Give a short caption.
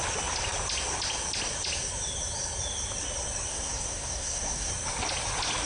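Insects calling: a steady high trill with repeated runs of rapid clicking chirps, over a low steady rumble.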